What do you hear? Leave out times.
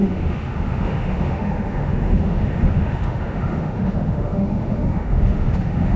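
Steady road noise heard from inside a car cruising at highway speed: a loud, even rumble of engine and tyres.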